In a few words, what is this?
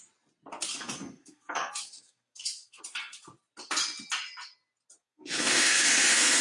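blender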